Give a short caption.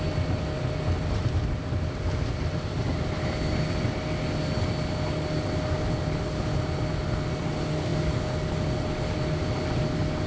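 Flats skiff running at speed on open water: the steady drone of its outboard engine mixed with the rush of wind and spray off the hull.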